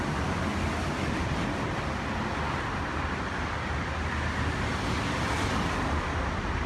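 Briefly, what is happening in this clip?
Steady rumble of a jet airliner's engines moving along the runway, blended with street traffic noise.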